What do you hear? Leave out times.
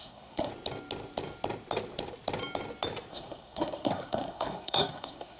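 A mortar and pestle being pounded.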